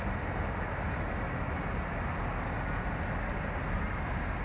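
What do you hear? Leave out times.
Mercedes-Benz SL63 AMG's V8 idling steadily, an even low drone with no revving.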